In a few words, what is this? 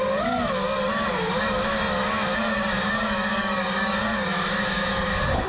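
drone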